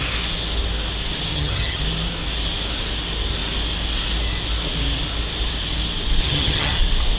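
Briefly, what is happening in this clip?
Steady night chorus of insects and frogs: a continuous high-pitched shrill with faint repeated chirps.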